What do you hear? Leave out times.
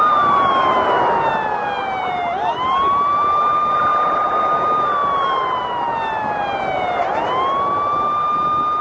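Vehicle sirens sounding on a street.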